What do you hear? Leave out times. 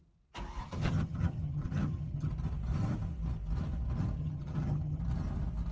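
Drag race car's engine starting and running at a fast idle of about 2,000 rpm, loud.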